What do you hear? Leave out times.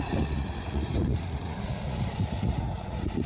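Wind buffeting the microphone in irregular gusts, over the low rumble of a small motorcycle running during riding practice.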